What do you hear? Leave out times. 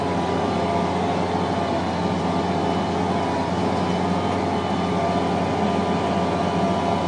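Challenger MT765C rubber-tracked tractor's diesel engine running steadily under load while pulling a plough, heard from inside the cab: a low, even drone with a steady high whine over it.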